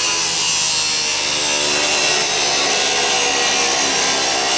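Angle grinder with a cut-off disc slicing through the metal body of a London taxi: a steady motor whine over the grating noise of the cut.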